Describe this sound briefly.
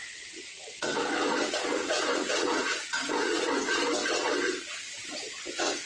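Garlic sizzling steadily in hot oil in a frying pan while a spatula stirs and scrapes the pan.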